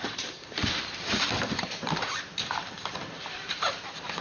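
Cardboard sleeve of a Play-Doh four-pack being handled and pried open, with rustling and irregular light knocks of the plastic tubs against the box and table. The sharpest knocks come about one and one and a half seconds in.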